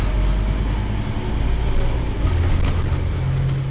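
Diesel engine of a Scania double-decker bus running with a low, steady drone, which shifts in pitch about two and a half seconds in.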